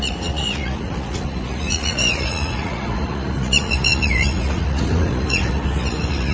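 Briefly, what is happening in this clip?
A bird calling in about five short phrases, each a few quick notes sliding downward, over a steady low rumble.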